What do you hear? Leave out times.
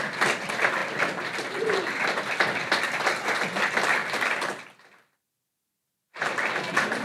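An audience applauding steadily.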